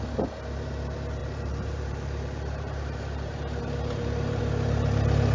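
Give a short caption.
Diesel engine of a Cat 299D2 compact track loader idling steadily.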